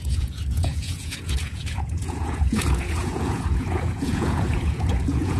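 Wet squelching and scraping as hands and a knife work a raw tuna fillet, pulling flesh and skin away from it, with many small clicks and a sharp click about two and a half seconds in, over a steady low rumble.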